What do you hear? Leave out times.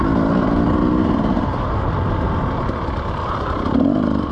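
KTM 300 two-stroke dirt bike engine being ridden hard, its note rising and dropping again and again as the throttle is opened and closed.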